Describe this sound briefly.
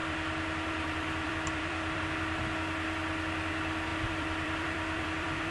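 Room tone: a steady hiss with a constant low hum and no other events.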